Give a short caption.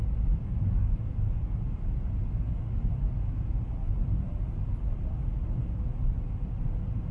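Steady low rumble of cabin noise inside a Boeing 777-300ER in flight, from its GE90-115B engines and the airflow, heard from a window seat beside the wing.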